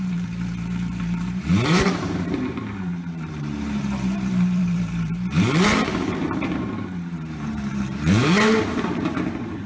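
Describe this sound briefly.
Porsche 997 GT3 flat-six breathing through an aftermarket Fi exhaust, revved hard on the spot: a steady idle.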